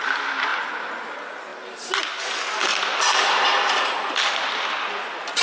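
Batting practice: about five sharp cracks of wooden bats hitting baseballs, the loudest about two seconds in, with a murmur of voices behind.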